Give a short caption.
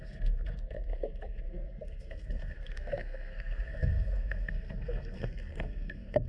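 Water heard through a camera held underwater beside a boat hull: a steady low rumble with many small clicks and knocks.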